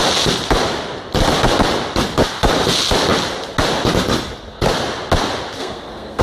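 Fireworks going off in rapid, irregular succession: sharp bangs and reports with crackling between them, and a heavy bang about a second in and another near the end.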